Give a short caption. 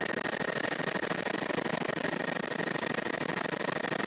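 Helicopter in flight, heard from on board: a steady rush of engine and rotor noise with a high whine held at one pitch.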